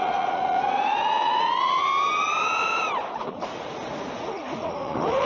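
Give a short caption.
Flyno v2 FPV quadcopter's brushless motors whining, the pitch climbing with throttle.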